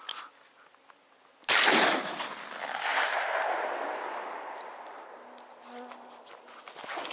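A single shotgun shot about one and a half seconds in, fired at ducks in evening flight, followed by its echo rolling away and fading over about three seconds.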